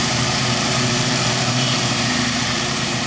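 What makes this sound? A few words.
lawn mower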